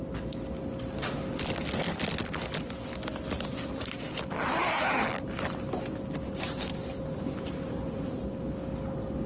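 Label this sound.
zipper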